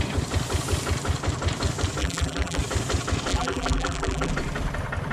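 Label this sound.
tractor engine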